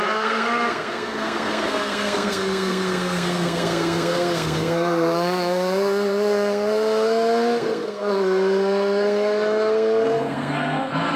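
Rally car engines at full throttle, the pitch climbing through each gear and dropping at every upshift, about three to four seconds apart, over the hiss of tyres throwing spray on a wet road.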